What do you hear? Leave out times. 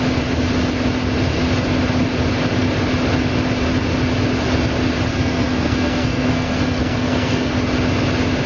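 Cab interior sound of an LDE2100 (060-DA) diesel-electric locomotive's Sulzer diesel engine running steadily under power as the train rolls along the track, with a constant drone.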